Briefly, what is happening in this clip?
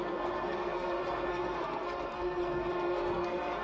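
A few sharp clicks and knocks.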